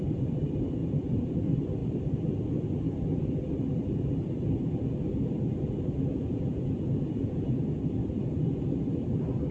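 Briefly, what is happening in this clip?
Jet airliner cabin noise in flight: the engines and the airflow over the fuselage heard from a window seat as a steady, unchanging low rumble.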